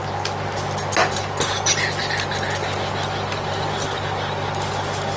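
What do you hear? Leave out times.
Paper being handled while collage pieces are arranged on a journal page.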